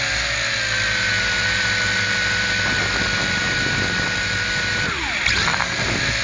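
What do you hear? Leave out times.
A radio-controlled aircraft's motor and propeller running steadily, heard from its onboard camera with wind rushing over the microphone.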